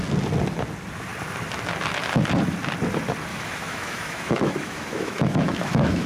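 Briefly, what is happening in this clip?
Aerial fireworks shells bursting: deep booms at uneven intervals, several in quick runs of two or three, over a steady hiss.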